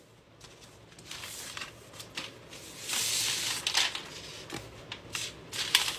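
A MacBook Pro's cardboard box and paper packaging rustling and scraping as it is handled and the laptop is lifted out of its tray. A longer sliding hiss comes about three seconds in, and there are a few sharp taps near the end.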